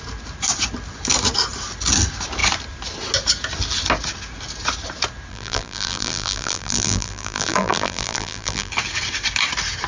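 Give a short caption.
Paper rustling and crinkling as a folded sheet is handled and creased into a paper airplane, with many small irregular crackles and taps.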